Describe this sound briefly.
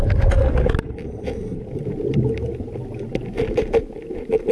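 Muffled underwater sound through an action-camera housing while snorkelling: a low rumble and bubbling.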